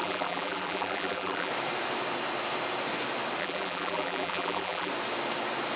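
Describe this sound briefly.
Steady, even rushing noise of running equipment, with a faint high steady tone held throughout.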